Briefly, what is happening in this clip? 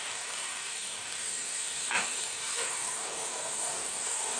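Badger Renegade Velocity airbrush hissing steadily as compressed air sprays black paint, the hiss swelling and easing a few times.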